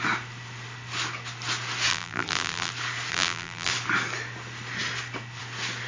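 Mesh bug netting handled and gathered by hand, rustling in a string of irregular soft swishes.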